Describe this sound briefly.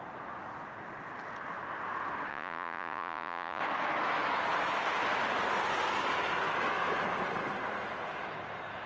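A passing vehicle.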